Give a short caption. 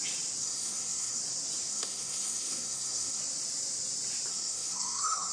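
Outdoor ambience dominated by a steady, high-pitched insect chorus.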